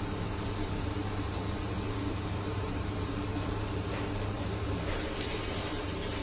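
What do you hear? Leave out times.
Okra and potatoes sizzling under a glass lid in a pan.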